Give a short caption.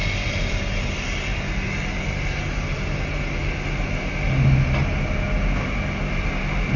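Diesel engine of a hydraulic excavator running steadily with a low drone as it scoops soil and loads a dump truck.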